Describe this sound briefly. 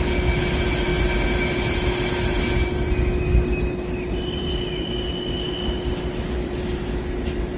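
TRA EMU3000 electric multiple unit standing at the platform, its onboard electrical equipment giving a steady whine of several high tones over a low hum.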